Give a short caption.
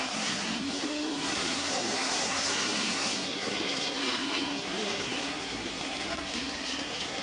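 Porsche 917LH's air-cooled flat-12 racing engine running steadily.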